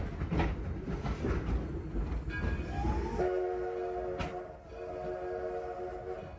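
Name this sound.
steam whistle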